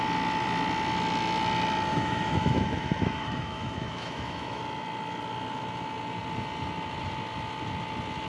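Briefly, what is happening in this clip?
Single-phase central air-conditioning outdoor unit running, its compressor drawing 21.6 amps, with a steady high whine over the machine noise; the technician says the unit is partially blocked and the compressor overheats and cuts off.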